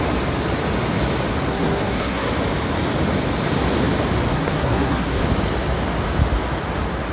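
Sea surf breaking on rocks and washing over a pebble beach, a steady rushing wash, with some wind rumbling on the microphone near the end.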